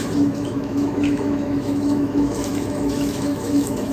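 A steady rushing noise like running water, with a low hum throughout. Faint soft wet sounds of fingers mixing rice with curry come a few times.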